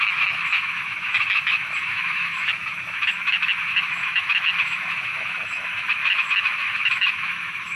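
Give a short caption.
Night chorus of many frogs croaking: a dense, steady layer of calls.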